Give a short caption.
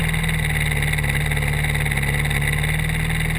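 Briggs & Stratton World Formula four-stroke kart engines idling on the grid, running steadily with the pitch wavering a little.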